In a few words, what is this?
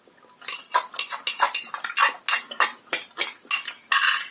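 fork and bowl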